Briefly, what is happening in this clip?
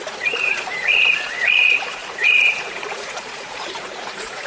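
Water pouring from a culvert pipe into a shallow channel, a steady rushing flow. Over it a bird calls in four bouts of short repeated chirps, the loudest sounds here.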